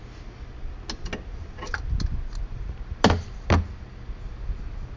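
A few short clicks and knocks, then two louder thumps about half a second apart a little past the middle, over a steady low rumble: parts and covers being fitted in the final assembly of a jet ski's engine bay.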